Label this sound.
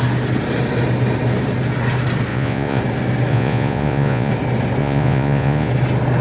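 tractor engine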